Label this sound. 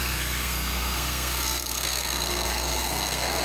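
angle grinder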